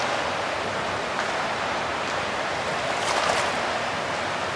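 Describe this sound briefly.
Steady rushing and splashing of fountain water jets falling into a basin.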